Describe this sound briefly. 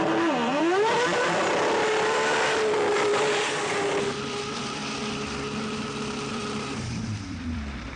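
The turbocharged 20B three-rotor rotary engine of a Mazda6 SP drag car, heard from inside the car, idling and revving hard in several cut-together stretches, its pitch climbing and falling repeatedly.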